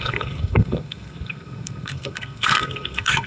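A few short wet splashes and knocks around a small outrigger boat as a freshly caught largehead hairtail is handled on its line over the water. There is a louder one right at the start and a cluster near the end.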